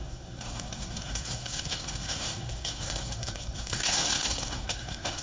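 Clear plastic packaging crinkling as it is handled, in irregular rustles that start about half a second in and are loudest around four seconds in.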